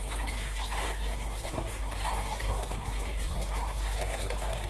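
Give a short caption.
Tap water running into a metal pot full of Malabar spinach leaves in a steel sink, with a hand swishing and lifting the leaves through the water as they are washed. It is a steady splashing rush with small irregular splashes.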